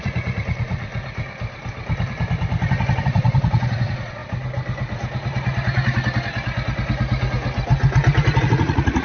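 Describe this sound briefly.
Royal Enfield Bullet motorcycle converted to a diesel engine, running with an even, distinct beat of firing strokes just after starting. The throttle is blipped in repeated surges as the bike pulls away and rides off.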